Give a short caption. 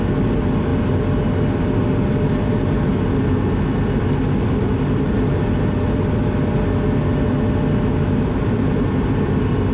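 Steady in-cabin drone of an Airbus A220 in flight, its Pratt & Whitney PW1500G geared turbofan engines running evenly, heard from a seat beside the wing. A faint steady hum runs through the noise.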